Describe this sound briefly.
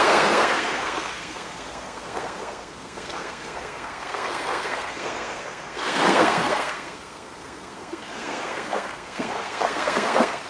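Ocean surf.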